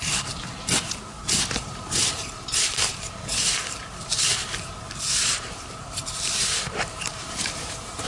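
Loose, dry soil being dug and scraped, with clods of dirt falling and scattering in short irregular scrapes and patters, about one every half second to a second, over a faint steady hum.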